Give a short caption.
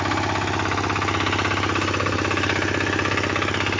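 Walk-behind rotary power tiller's engine running steadily under load as its tines churn the soil, with an even, unbroken drone.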